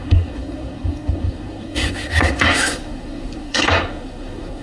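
A chef's knife and a lemon handled on a wooden cutting board while the lemon is cut: a few light knocks, a short rough scraping cut, and a sharp clack of the knife on the board near the end, which is the loudest sound.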